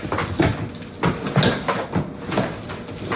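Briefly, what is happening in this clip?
Box cutter slitting the packing tape and cardboard of a large shipping box, with the cardboard flaps scraping and creaking as they are pulled open: an uneven string of scratches, taps and clicks.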